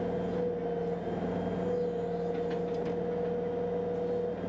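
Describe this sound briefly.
LS XG3140H compact tractor's diesel engine running steadily while its backhoe digs.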